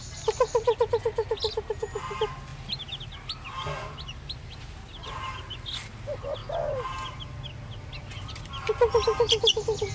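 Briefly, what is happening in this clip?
Baby chicks peeping in a scattered flock chorus of short chirps.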